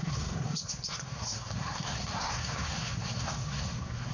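Short, high-pitched squeaks from a baby macaque, two or three sharp ones about a second in and a weaker one later. A low motor hum drops away just before the first squeak.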